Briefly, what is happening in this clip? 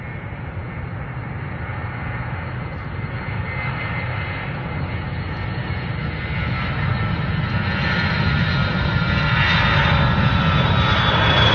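E-8C Joint STARS jet, a Boeing 707 airframe with four TF33 turbofan engines, at takeoff power. The engine roar grows steadily louder through its takeoff roll and climb-out.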